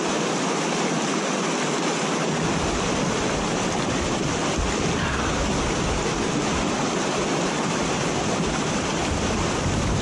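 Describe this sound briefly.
Steady rush of water spilling over a concrete dam spillway and across its apron.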